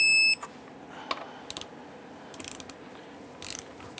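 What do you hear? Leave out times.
Torque wrench tightening lug nuts to 135 foot-pounds.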